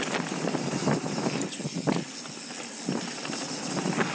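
Mountain bike riding fast down a hard-packed dirt trail: tyre noise on dirt and gravel with a quick, irregular clatter of knocks and rattles from the bike over bumps, easing to a smoother, quieter stretch just past the middle.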